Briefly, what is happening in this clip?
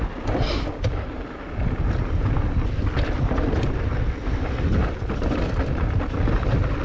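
Mountain bike riding fast down a dusty, stony dirt trail: a steady low rumble of wind buffeting the microphone and tyres rolling over dirt and gravel, with the bike rattling over bumps and a few sharper knocks.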